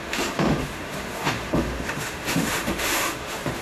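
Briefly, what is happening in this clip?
A large cardboard box being opened out and squared up by hand. There are several dull knocks as the box and its flaps are pushed and bumped into shape.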